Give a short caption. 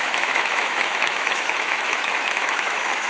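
Audience applauding, a dense steady clapping that slowly dies down.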